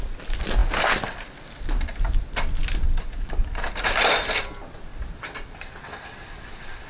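Metal clanks and rattles of a folding, wheeled miter-saw stand being opened out and a compound miter saw being set onto its rails. Several separate sharp clanks, the loudest about three and a half seconds in, under a low rumble.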